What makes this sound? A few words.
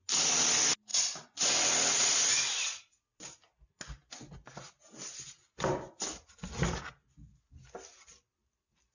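power drill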